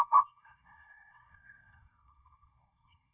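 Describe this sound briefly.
Zebra dove (perkutut) cooing.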